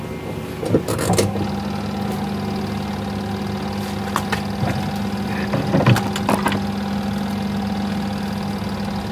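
Washing machine spin-dryer motor humming steadily while powered, stalled or turning only weakly, with a few knocks and clicks as a hand handles the machine. The hum gets stronger about a second in. Humming without proper spinning is the fault being diagnosed: a failing run capacitor or a problem in the motor itself.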